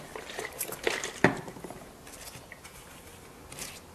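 A few faint, light taps and clicks from handling a paintbrush and makeup palette, the loudest about one and a half seconds in, over quiet room tone.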